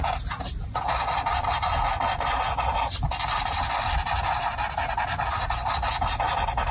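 Paper tortillon (blending stump) rubbed in small circles over graphite on watercolor paper, blending the shading. It makes a faint, steady scratchy rubbing with a few brief breaks where the stump lifts.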